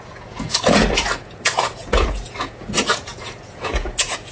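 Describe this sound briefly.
A man drinking from a glass mug close to the microphone.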